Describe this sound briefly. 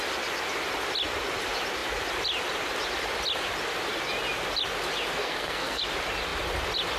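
Rural outdoor ambience.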